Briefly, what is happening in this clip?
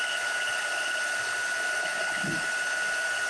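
Handheld craft heat gun blowing steadily over slate coasters to dry the paint inlay: a constant fan rush with a steady high whine.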